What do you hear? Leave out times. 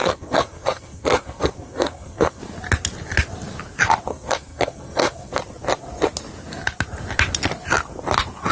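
Chalk crunching as a person bites off pieces and chews them.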